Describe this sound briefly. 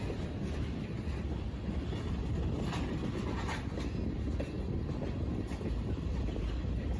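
Freight train of covered hoppers and tank cars rolling past close by: a steady, heavy rumble of steel wheels on the rails with clickety-clack over the rail joints.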